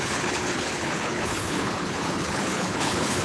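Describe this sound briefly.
Freight train of tank cars rolling past close by: a steady, loud noise of steel wheels running on the rails as car after car goes by.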